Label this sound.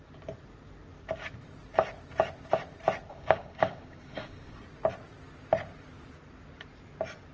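knife chopping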